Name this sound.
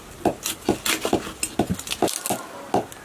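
mortar and pestle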